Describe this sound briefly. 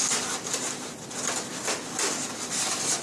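Paper pieces of an IQ lamp rustling and crinkling as they are handled and slotted together.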